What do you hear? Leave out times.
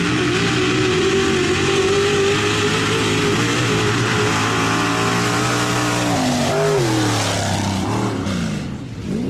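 A mud truck's engine held at high revs, its pitch wavering.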